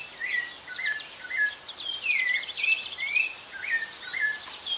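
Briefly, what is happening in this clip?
Rufous-bellied thrush (sabiá-laranjeira) singing a long run of whistled phrases.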